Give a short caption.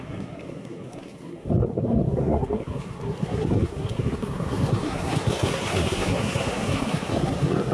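Wind buffeting the microphone while walking outdoors: a low, uneven rumble in gusts.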